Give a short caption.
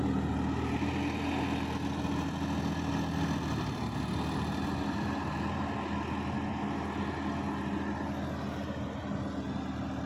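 Sonalika DI-50 RX tractor's diesel engine running steadily under load as it pulls a rotary tiller through a flooded paddy field, with water and mud churning around the tiller.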